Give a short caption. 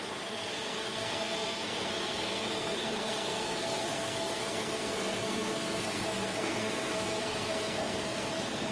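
JR East 209 series MUE test train departing at low speed.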